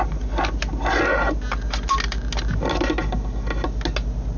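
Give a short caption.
Irregular plastic clicks and rattles as RJ45 network cable plugs are handled and snapped into the master and remote units of a network cable tester, with a few louder clicks scattered through, over a steady low hum.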